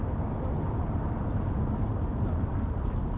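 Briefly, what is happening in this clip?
Wind buffeting an action camera's microphone: a steady, uneven low rumble.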